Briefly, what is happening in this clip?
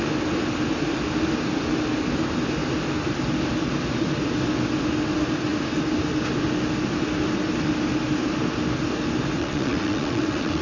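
Tunnel car wash drying blowers running: a loud, steady rush of air with a steady hum.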